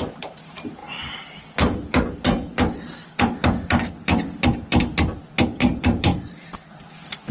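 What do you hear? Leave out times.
Metal knocking while a drive shaft's U-joints are worked on.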